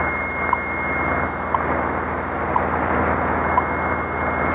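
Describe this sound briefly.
Shortwave radio tuned to the time-signal station WWV.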